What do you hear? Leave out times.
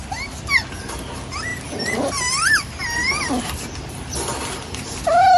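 Miniature Schnauzer puppies, five weeks old, giving short, high whimpers that rise and fall.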